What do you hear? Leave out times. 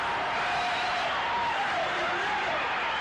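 Large audience applauding and cheering, loud and steady.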